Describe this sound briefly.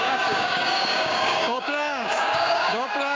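A basketball bouncing on a sports-hall floor during play, with voices calling out and echoing around the large hall.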